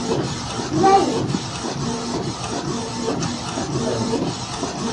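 Canon G3111 ink-tank inkjet printer printing, faint: its motor whirs in short, evenly repeated strokes as the print head shuttles across the page, with light clicks.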